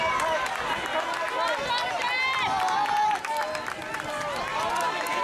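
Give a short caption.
Track-meet spectators shouting and talking, many voices overlapping.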